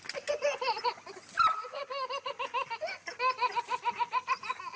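Toddler laughing in quick runs of short, high-pitched 'ha' bursts. A single sharp knock about one and a half seconds in is the loudest sound.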